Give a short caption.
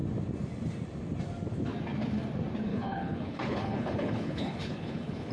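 Passenger train running, heard from an open coach doorway: a steady rumble with the wheels clattering over the rail joints.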